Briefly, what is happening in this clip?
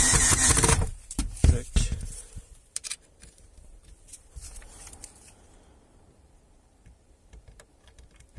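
Hitachi cordless drill-driver driving screws through a metal drywall ceiling hanger into a wooden truss.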